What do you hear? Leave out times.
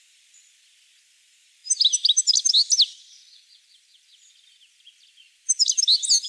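European goldfinch singing.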